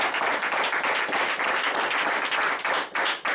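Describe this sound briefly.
A roomful of people applauding.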